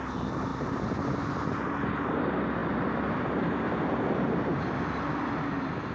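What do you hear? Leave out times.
Diesel engine of a Ford L9000 dump truck running loud as the truck drives off after loading.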